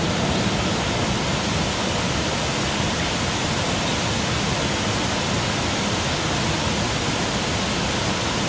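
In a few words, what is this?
rushing water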